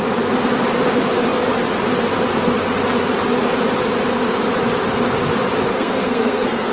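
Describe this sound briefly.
Mass of honeybees buzzing steadily over an open hive box as they are being installed, a continuous even hum.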